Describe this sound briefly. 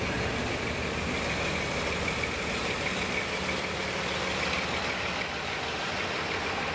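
Diesel-hauled train passing at a station: a Class 56 locomotive's engine gives a steady low hum over the rumble of an HST power car and Mk3 coaches rolling by on the rails.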